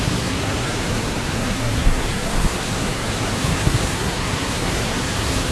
This short clip starts before the rain arrives. The wind in the trees and a near constant rumble of thunder can be heard. Then there is a jet like sounding roar that kicks up just before the rain starts. Then heavy rain begins and you can hear me moving the microphone out of the rain which is blowing in. Eventually the rain blows into the garage from which I was recording too much and I stop the recording.
Minnesota, United States, 27 August 2022, ~19:00